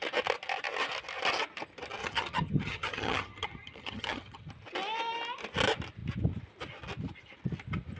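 Long latex modelling balloon being twisted and wrapped by hand, the rubber rubbing and squeaking against itself and the fingers in an irregular run of scrapes, with one clear pitched squeak about five and a half seconds in.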